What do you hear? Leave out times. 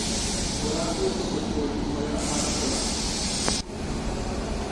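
Railway station ambience with a passenger train on a far track: a steady low hum throughout.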